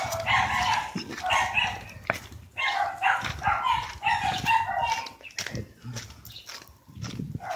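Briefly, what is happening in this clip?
Voices and animal calls in repeated short runs.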